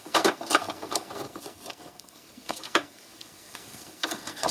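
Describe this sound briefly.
Irregular clicks and knocks from hands working on a CD player's drive mechanism and chassis.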